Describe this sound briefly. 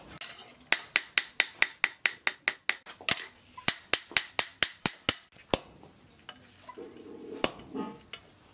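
Hammer blows on a hand-held chisel cutting into a hot steel plough-disc cleaver blank on a steel anvil, each strike a sharp ringing metal clink.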